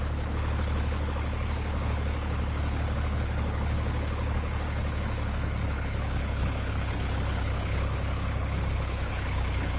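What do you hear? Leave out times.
Massey Ferguson 135 tractor's engine running steadily while driving, with a low, even drone.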